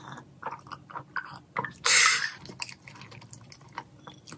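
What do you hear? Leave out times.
Close-miked mukbang eating: chewing and crunching of a crispy potato-crusted mozzarella hot dog and slurping of mala noodles and broth, with many small wet clicks and a few louder bites or slurps.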